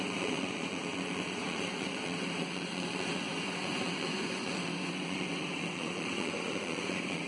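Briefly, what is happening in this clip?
Toyota Camry NASCAR race car's V8 engine running loud and steady at idle with the hood open.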